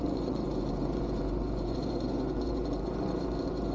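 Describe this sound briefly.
Motorcycle engine running at a steady speed while riding, an even drone with many held engine tones over road and wind noise.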